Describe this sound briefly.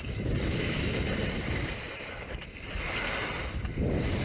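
Touring skis running downhill on snow.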